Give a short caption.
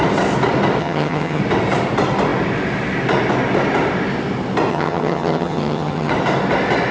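A siren wails up and down briefly.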